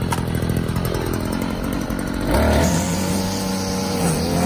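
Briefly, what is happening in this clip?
Motor of a garden power tool running with a steady buzz.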